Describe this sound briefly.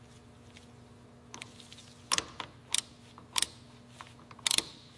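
A string of sharp clicks and knocks over a faint low hum.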